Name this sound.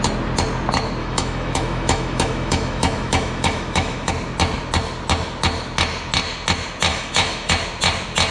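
hammer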